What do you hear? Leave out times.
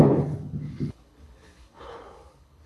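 A 100-pound kettlebell set down on a concrete floor.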